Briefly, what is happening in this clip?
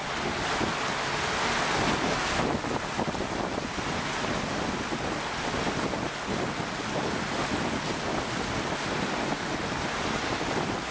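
Floodwater rushing and splashing against a Land Cruiser as it wades through, with wind buffeting the microphone.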